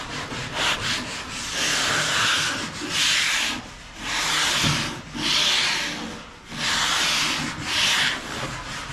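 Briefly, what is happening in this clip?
Sandpaper rubbed back and forth over wooden cabinet doors, sanding them smooth before lacquer paint.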